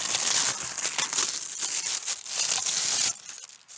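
Clear plastic bag crinkling and rustling as it is pulled off a new marine speaker, a dense run of crackles that stops a little over three seconds in.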